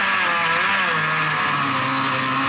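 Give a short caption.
VW Polo 16V stock car's engine heard from inside the cockpit under racing load, revving hard, its pitch climbing and falling over and over as the driver accelerates and lifts off for the corners.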